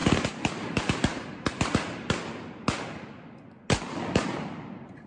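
Volley of shotgun fire from several hunters' semi-automatic shotguns: a rapid, overlapping burst of many shots in the first two seconds, then single shots spaced further apart, the last about five seconds in. Each shot has a long echoing tail.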